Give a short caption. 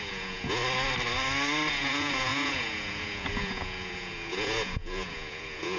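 Honda TRX250R's two-stroke single-cylinder engine being ridden hard.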